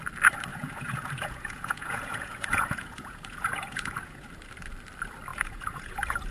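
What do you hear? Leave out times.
Muffled underwater sound picked up by a submerged action camera: a steady hiss of water with many scattered sharp clicks and small knocks.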